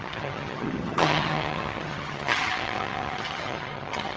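Sharp cracks of ice hockey sticks and puck striking during play, echoing around the rink: three in all, the loudest about a second in, another at about two and a half seconds, a smaller one near the end.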